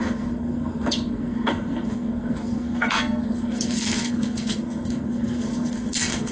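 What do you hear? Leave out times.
Kitchen counter handling: items knocked down onto the countertop, including the glass olive oil bottle.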